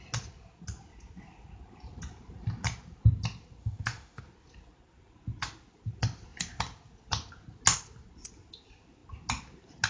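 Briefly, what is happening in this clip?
Homemade slime clicking and popping as fingers press, squeeze and stretch it.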